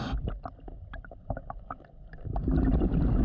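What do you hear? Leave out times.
Scuba diver breathing through a demand regulator underwater: each inhale is a short hiss through the regulator, each exhale a longer burble of bubbles, in about five slow, regular breaths.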